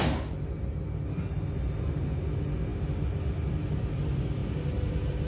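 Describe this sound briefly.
Cabin sound of a Z20500 Transilien double-deck electric train at a platform.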